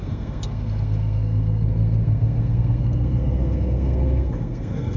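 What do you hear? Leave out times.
Vehicle engine and road noise while driving at speed.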